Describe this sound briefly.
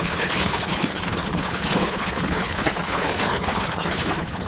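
Steady rain falling on a pickup truck's roof and windshield, heard from inside the cab, over a steady low hum.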